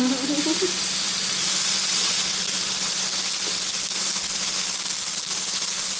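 Marinated beef, bulgogi and galbi short ribs, sizzling steadily on an electric tabletop grill, with a light click about four seconds in.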